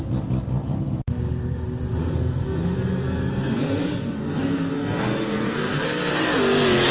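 V8 cars' engines revving hard, the pitch climbing and falling as they rev. There is a split-second dropout about a second in, and a car goes past loudest near the end.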